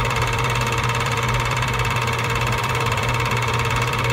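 Steady hum and hiss of a film projector running while the silent home-movie footage plays.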